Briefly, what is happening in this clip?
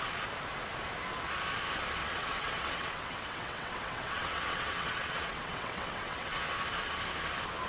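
Sawmill band saw cutting black acacia wood: a steady high whine from the running blade.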